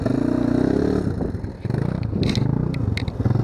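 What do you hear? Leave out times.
ATV (quad) engine idling with a fast, even putter.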